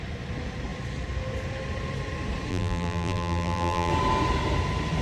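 Trenitalia Pop (Alstom Coradia Stream ETR104) electric multiple unit approaching and passing over a level crossing. The rumble of its wheels on the rails grows louder about halfway through, along with a whine.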